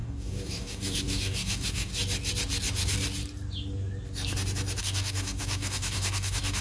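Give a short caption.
Hand wire brush scrubbing an old steel punch in fast, even back-and-forth strokes, in two spells with a short break in between.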